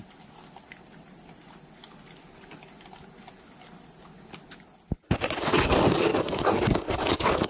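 Feral hogs feeding at a bait site: a faint steady high hiss with scattered soft clicks, then a sudden dense run of loud crunching and clicking about five seconds in, lasting about three seconds.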